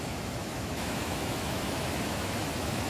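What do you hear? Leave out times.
Whitewater rapids of a boulder-strewn mountain river, rushing with a steady, dense roar of water.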